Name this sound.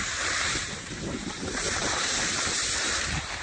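skiing wind noise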